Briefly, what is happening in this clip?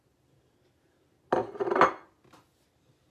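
A kitchen utensil clinking and scraping against a plastic bowl, in irregular bursts.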